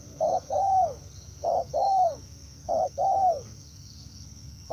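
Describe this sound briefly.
A dove cooing.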